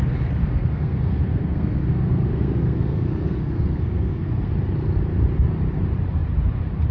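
Low, steady rumble of vehicles, with a single short knock about five and a half seconds in.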